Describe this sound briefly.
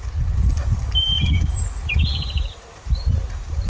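Gusts of wind rumbling on the microphone.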